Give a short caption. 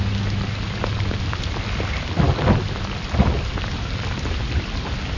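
Steady rain falling on lake water and the boat.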